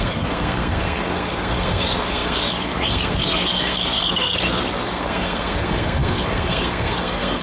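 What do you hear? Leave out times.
Savanna ambience: a steady high insect drone.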